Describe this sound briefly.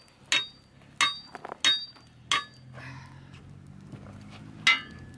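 Back of a steel hatchet hammering a rusty iron grill frame's legs into the ground.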